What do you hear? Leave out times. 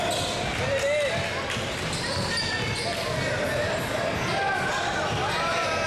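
Echoing gym ambience: basketballs bouncing on a hardwood court, a few short sneaker squeaks, and the chatter of many voices filling a large hall.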